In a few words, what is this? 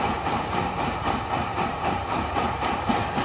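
file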